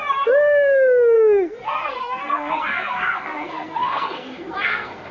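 Young children yelling and shouting while playing. One long held yell about half a second in falls slightly in pitch, then several children shout and call out over one another.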